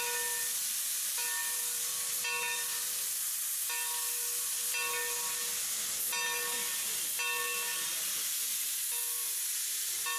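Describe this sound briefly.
Steam locomotive standing under steam, hissing steadily.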